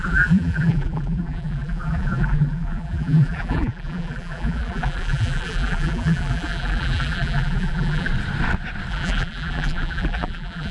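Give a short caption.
Strong wind buffeting the action camera's microphone while kiteboarding over choppy water, a loud steady rumbling rush with the hiss of the board and spray on the water.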